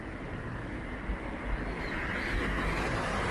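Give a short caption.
Road traffic: cars passing close by on a city street.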